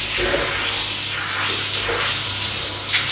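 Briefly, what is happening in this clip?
Handheld shower head spraying water over a dog's coat and the shower floor, a steady hiss.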